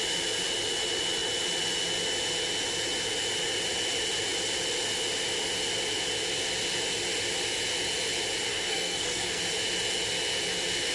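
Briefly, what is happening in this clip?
Both turbofan engines of a Boeing 777-200ER running steadily on the ground during an engine run-up. The loud, even jet rush holds at a constant setting, with a steady high-pitched whine running through it.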